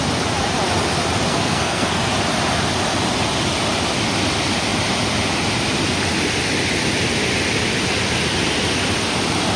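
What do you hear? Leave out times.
Small waterfall cascading over rock ledges close by, a steady rushing of water that holds even throughout.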